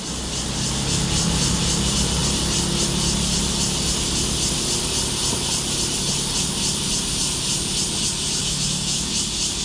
Wenquan Rd., Jhiben - Cicadas
Cicadas, Traffic Sound, The weather is very hot
Zoom H2n MS +XY